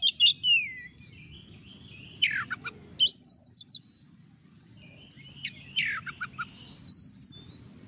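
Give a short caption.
Oriental magpie-robin singing: a long run of short whistled phrases and quick chattering notes with sweeping pitch, broken by brief pauses.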